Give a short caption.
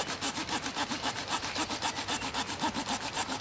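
The wood-saw blade of a Victorinox Huntsman Swiss Army knife cutting a dry branch with quick, even back-and-forth strokes.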